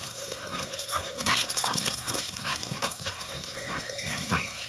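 An American Staffordshire terrier and a border collie puppy play-fighting on grass: quiet scuffling and panting, with a faint thin whine in the second half.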